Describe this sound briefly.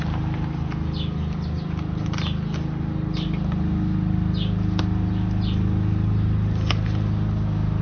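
A steady low mechanical hum, like a motor or engine running, is the loudest sound throughout.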